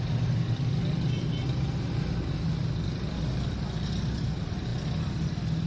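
Roadside traffic noise: a steady low engine rumble from nearby motor vehicles.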